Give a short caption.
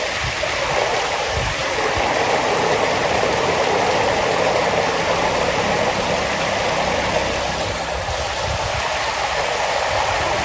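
Shallow stream running over stones: a steady rush of flowing water.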